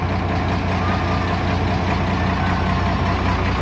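Mercedes-Benz 1721 bus's turbo-diesel engine idling steadily. Its KKK K27 turbocharger has a 'pente' cut into the turbine to make it whistle.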